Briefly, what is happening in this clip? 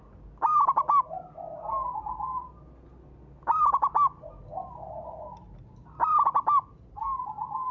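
Zebra dove (perkutut) cooing loudly.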